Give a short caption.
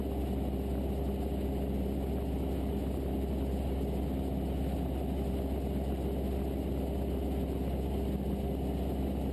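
Cessna 152's four-cylinder Lycoming engine and propeller droning steadily in cruise flight, heard from inside the cabin.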